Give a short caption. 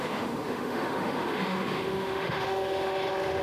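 Niki Lightning autogyro in flight at a distance: the steady drone of its engine and pusher propeller, growing gradually louder as it approaches.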